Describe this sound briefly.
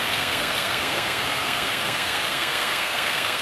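Rain falling steadily in a thunderstorm, a constant even hiss.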